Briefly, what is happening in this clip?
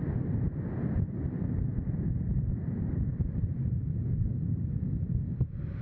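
Motorcycle riding at road speed: heavy wind rumble buffeting the camera's microphone over the engine and road noise.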